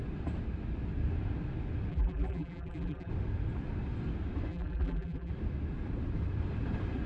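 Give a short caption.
DC electric multiple-unit suburban train running along the line, heard from inside the car: a steady low rumble from the running gear, with a faint steady whine and occasional light clicks.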